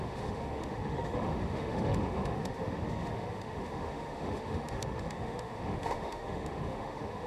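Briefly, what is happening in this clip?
Steady wind rush and road noise from a two-wheeler moving at speed, with the wind buffeting the microphone.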